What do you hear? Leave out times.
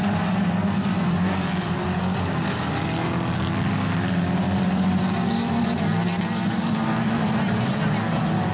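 Engines of several old stock cars revving and running hard without a break, their pitch rising and falling as the cars race around the track.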